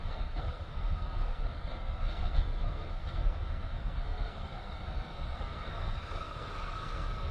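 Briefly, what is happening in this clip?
Wind rushing over the microphone and a motor scooter running along the road.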